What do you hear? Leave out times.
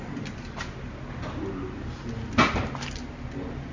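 Clunks and knocks of a refrigerator door being opened and closed, a few short ones.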